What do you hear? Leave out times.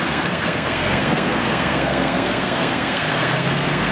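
Modified Nissan 4x4's engine revving up and down in a series of short rising pushes.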